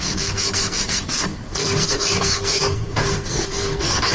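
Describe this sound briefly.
Charcoal stick scratching and rubbing across drawing paper in quick, repeated strokes.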